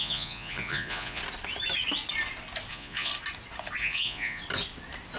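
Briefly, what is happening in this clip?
A spoon scraping and knocking blended food out of a stainless-steel grinder jar, in many quick clicks and knocks, while caged birds chirp in short rising and falling calls.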